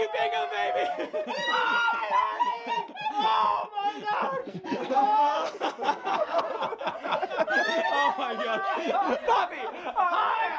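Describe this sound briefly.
Several people talking excitedly over one another, with laughter and exclamations.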